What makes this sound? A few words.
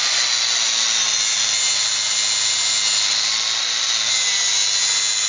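power tool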